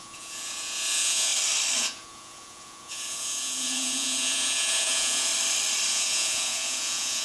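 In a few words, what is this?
wood lathe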